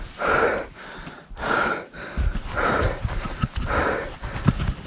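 A mountain biker breathing hard close to the microphone, about one loud breath a second, out of breath after a fast downhill run. A low rumble joins about halfway through.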